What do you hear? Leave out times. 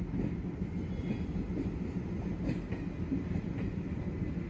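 Indian Railways passenger coaches rolling past on the track: a steady wheel-on-rail rumble with irregular clicks over the rail joints.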